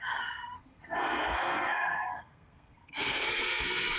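A woman breathing audibly: three breaths with no voice in them, a short one near the start, then two longer ones of over a second each.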